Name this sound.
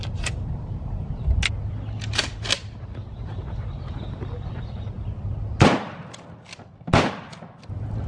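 shotgun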